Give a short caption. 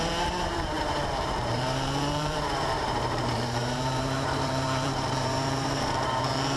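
Yamaha 100cc two-stroke kart engine heard onboard at racing speed.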